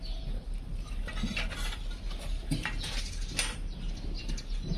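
Donkey shed ambience: scattered light clicks and knocks over a steady low rumble.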